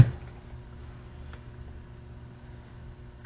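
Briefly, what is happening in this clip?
Ball-peen hammer striking metal to break free and drive out the pin that holds the Bendix drive on a 12-volt Ford tractor starter's shaft. The strikes are sharp metallic knocks in two quick runs of about five, with a duller knock after each run and lighter clinks of tools and parts between.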